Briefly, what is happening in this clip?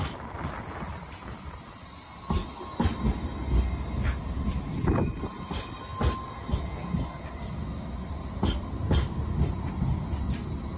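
Citadis X05 light-rail tram running past at close range: its wheels clack repeatedly and irregularly over the track over a low running rumble, with a thin steady wheel squeal at times.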